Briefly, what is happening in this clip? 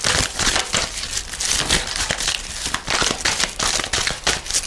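A deck of tarot cards being shuffled by hand: an irregular run of quick, papery flicks and snaps of card against card.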